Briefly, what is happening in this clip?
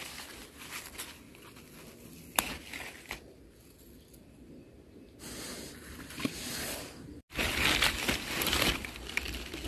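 Leaves rustling and crinkling as strawberries are picked by hand, with a few sharp clicks.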